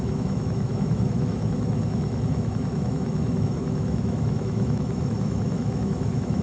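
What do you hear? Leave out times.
Steady low hum and rumble of running room machinery.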